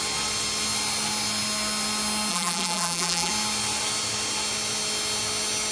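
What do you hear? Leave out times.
CNC 3018 Pro router engraving acrylic: its 775 DC spindle motor runs with a steady hum while the V-bit cuts letters.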